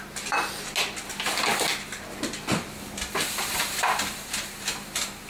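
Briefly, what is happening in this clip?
Scattered clinks and knocks of kitchenware and the rustle of a paper sugar bag while a cup of sugar is measured out.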